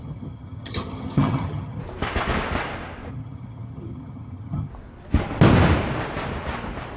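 Fireworks display: a series of separate bangs and thuds from shells and comets, with the loudest bang about five and a half seconds in, trailing off over a second and a half.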